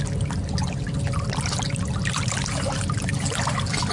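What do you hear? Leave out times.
Underwater sound of the sea: a steady low rumble with bubbling and scattered crackles.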